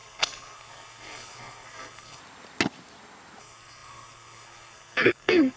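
Two sharp clicks, then two short, quick vocal sounds from a person near the end.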